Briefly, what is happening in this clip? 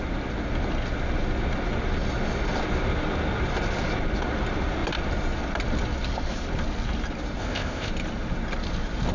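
A vehicle driving slowly on a rough, snow-covered dirt road: a steady low rumble of engine and tyres.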